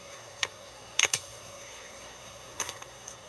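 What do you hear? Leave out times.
Scattered sharp clicks and taps, some in quick pairs, from small laptop parts and plastic casing being handled during disassembly, over a faint steady hum.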